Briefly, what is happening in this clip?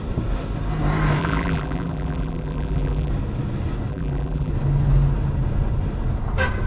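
A car's engine and tyre noise heard from inside the cabin while driving at moderate speed, a steady low rumble.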